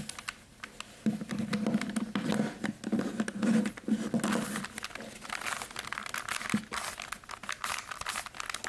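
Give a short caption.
A 3x3 Rubik's Cube's plastic layers being turned quickly by hand: a fast, irregular run of clicks and rattles as the faces snap round.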